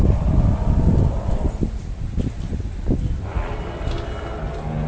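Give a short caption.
Outdoor park ambience.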